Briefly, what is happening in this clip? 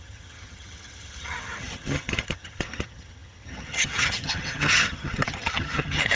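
Wind on the microphone with rubbing and knocking as a GoPro camera is handled.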